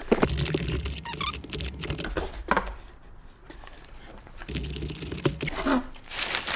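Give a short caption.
Cardboard box and packaging handled by hand, with scattered knocks and scrapes of the flaps.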